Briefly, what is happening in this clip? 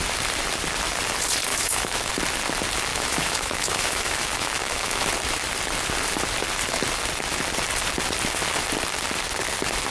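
Rain falling steadily on the tent's fabric: an even hiss of many pattering drops.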